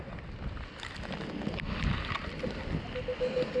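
Wind buffeting the microphone. From about three seconds in, a Minelab Equinox 800 metal detector gives a run of short, evenly spaced beeps at one pitch, about four a second, as the coil sweeps over a buried target.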